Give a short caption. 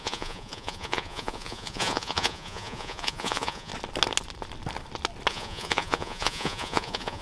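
Large wood fire crackling and popping steadily as it burns down for charcoal. A few louder scraping, rustling sounds come from a shovel working coals in a steel barrel.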